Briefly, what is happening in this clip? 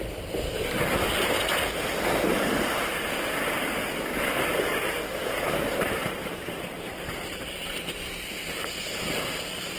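Skis scraping and hissing over rough, crusted snow in repeated swells.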